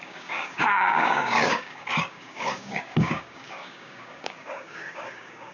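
Bulldog growling in play: one loud growl about a second in, then a few shorter growls and grunts that die away after about four seconds.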